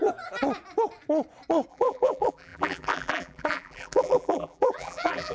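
A man's wordless vocal performance: a quick run of short pitched hoots and grunts, each rising and falling, about three a second, turning breathier and noisier near the end.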